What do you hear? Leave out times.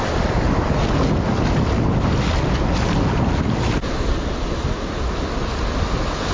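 Wind blowing across the microphone over the steady wash of surf breaking on the beach.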